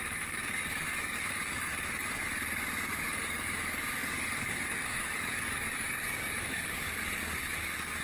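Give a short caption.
Yamaha Ténéré adventure motorcycle's engine running while riding a forest track, mixed with steady wind noise on the camera.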